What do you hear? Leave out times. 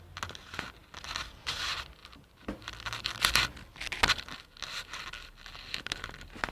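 Handling noise.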